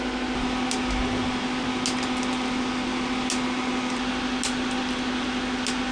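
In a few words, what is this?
desoldering tool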